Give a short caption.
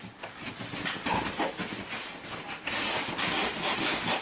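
Cardboard shipping box being cut open.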